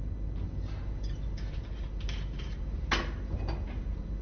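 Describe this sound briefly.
Liquid poured from a glass bottle into a glass, with a few sharp clinks of glass on glass.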